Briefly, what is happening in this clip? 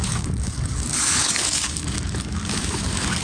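Handling noise and wind rumble on a hand-held phone's microphone as it is carried: a loud, uneven low rumble with rubbing and scraping.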